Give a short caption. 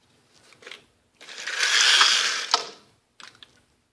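Horizontal window mini blinds being lowered.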